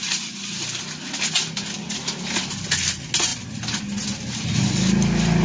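Cat's low, steady rumbling, swelling louder near the end.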